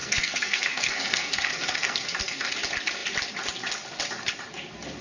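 Audience applauding: a dense spread of clapping that starts abruptly after a split-second gap and dies away about four and a half seconds in.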